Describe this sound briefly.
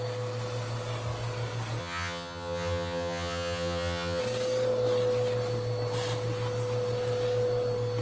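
Bissell vacuum cleaner running with a steady whine, sucking debris off a bare vinyl floor through its hose, with frequent crunching crackles and rattles as grit is pulled in.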